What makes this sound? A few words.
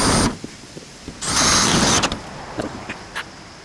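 power drill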